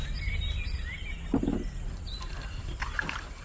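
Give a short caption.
Hands mixing raw eel pieces with spice powder in an unglazed clay pot: soft wet squishing and small clicks.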